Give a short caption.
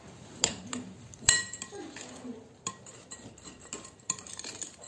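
Metal spoon stirring coarsely ground toasted almonds and icing sugar in a glass bowl: gritty scraping and light clinks against the glass.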